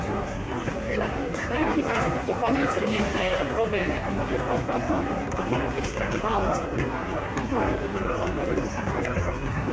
Main Drinking Room at Krynica-Zdrój, Polska - (650 BI) Entering main drinking room
Entering the main drinking room, walking around + static ambience for a while.
Recorded with DPA 4560 on Sound Devices MixPre6 II.
województwo małopolskie, Polska, 25 July 2020, 14:30